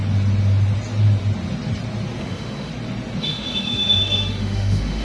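A low, steady mechanical hum that dips for a while in the middle, and a high-pitched beeping tone lasting about a second, about three and a half seconds in.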